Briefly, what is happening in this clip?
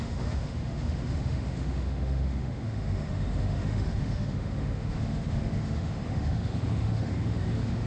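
Scania K230UB city bus under way, heard from inside the passenger cabin: a steady low drone of its rear-mounted diesel engine with road noise, and a few short clicks and rattles scattered through.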